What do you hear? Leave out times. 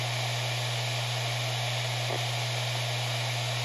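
Maxtor MaXLine Pro 500 7200 RPM hard drive spinning with a steady hum.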